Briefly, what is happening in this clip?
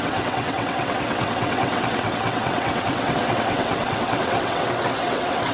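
HighTex 728-15 two-needle compound-feed heavy-duty sewing machine running steadily, stitching a seam in heavy tarpaulin fabric: a rapid needle-and-feed clatter over a steady motor whine.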